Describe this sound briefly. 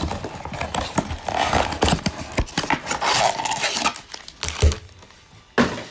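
Foil trading-card pack wrappers crinkling and tearing, with cardboard box flaps handled, full of small sharp clicks.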